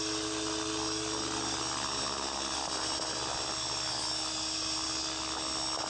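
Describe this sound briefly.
Align T-Rex 500 electric RC helicopter spooling up.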